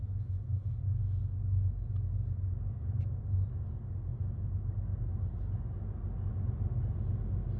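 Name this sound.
diesel locomotive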